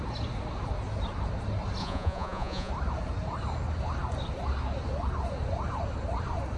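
Emergency-vehicle siren in a fast up-and-down yelp, rising and falling about twice a second and growing clearer from about one and a half seconds in. It sounds over a steady low rumble of city traffic.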